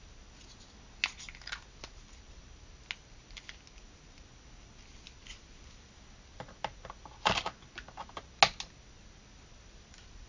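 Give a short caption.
Hard plastic toy parts clicking and tapping as a small plastic toy tool box is handled and set into a plastic toy jeep: scattered sharp clicks.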